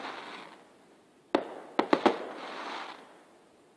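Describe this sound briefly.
Fireworks: aerial shells bursting in sharp bangs with crackling between them, in two volleys.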